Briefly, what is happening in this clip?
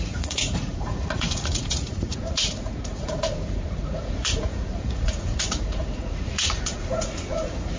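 Jalapeño chiles, onion and garlic toasting over heat.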